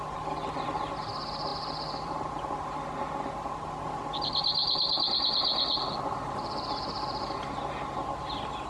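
Male cirl bunting singing: a fast trill of evenly repeated notes on one high pitch, loudest once for about a second and a half around the middle, with fainter trills before and after.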